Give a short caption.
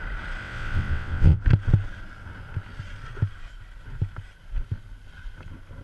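Skis sliding and scraping over groomed snow during a downhill run, with rushing air noise on the camera's microphone and scattered sharp knocks.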